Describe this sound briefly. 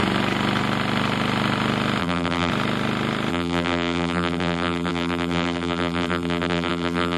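Ryobi RYi2000 inverter generator's engine running hard under a heavy electrical load of about 1,300 to 1,400 watts, straining.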